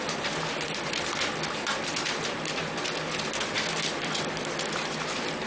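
Havanese puppies scrabbling about on newspaper: irregular rustling and crinkling of paper with small clicks and taps, a few sharper crackles among them.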